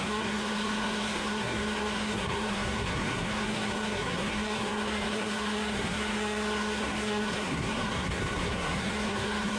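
A small electric motor on a Perkins 4.108 diesel generator set runs with a steady hum at a constant pitch, with a few faint knocks, while oil pressure slowly builds before the engine is started.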